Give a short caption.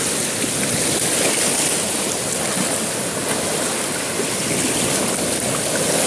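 Small waves of the high tide washing and lapping through mangrove roots, fallen branches and trunks along the shore, a steady rushing of water.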